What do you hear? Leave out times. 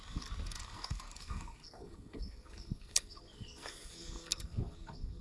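Choppy water lapping against the hull of a fishing boat, with gusting low rumble on the microphone and a few sharp clicks from handling the spinning rod and reel.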